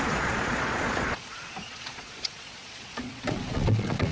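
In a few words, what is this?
rain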